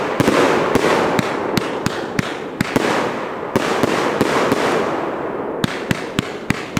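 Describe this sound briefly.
Megabanger 'Just Sick' 500-gram, 25-shot firework cake firing.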